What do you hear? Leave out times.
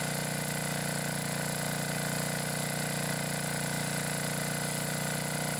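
Briggs & Stratton 10 horsepower generator engine running steadily.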